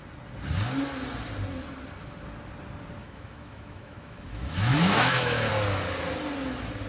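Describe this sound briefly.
2015 Toyota Camry XSE's engine and exhaust being revved repeatedly at a standstill, each rev rising quickly in pitch and falling away more slowly. Two light blips come first.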